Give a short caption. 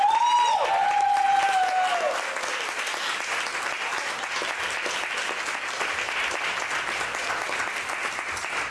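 Audience applauding.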